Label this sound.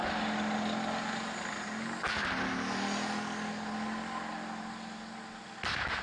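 armoured vehicle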